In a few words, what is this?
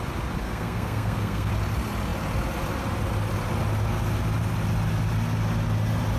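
bus engine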